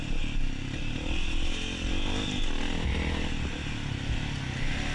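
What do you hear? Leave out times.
Honda CRF250F's single-cylinder four-stroke engine under hard riding off-road, its pitch rising and falling again and again as the throttle is worked, with knocks and clatter from the bike over rough trail.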